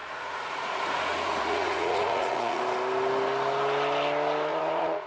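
Alfa Romeo Giulietta Veloce S's 1750 TBi turbocharged inline four-cylinder accelerating hard past on the road, growing louder as it nears. The engine note climbs steeply a little before halfway, then keeps rising slowly, and the sound cuts off suddenly just before the end.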